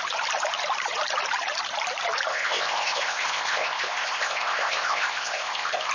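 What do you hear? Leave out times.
Water splashing and trickling: a steady hiss of many small droplets, with no low rumble.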